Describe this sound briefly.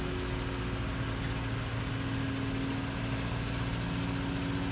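Liebherr R926 crawler excavator working steadily, its engine and hydraulics running with whines that shift in pitch as the boom and bucket move.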